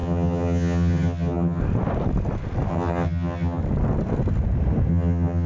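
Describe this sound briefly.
Motorcycle riding along a road: engine running under wind buffeting on the microphone, with gusty surges of rushing noise.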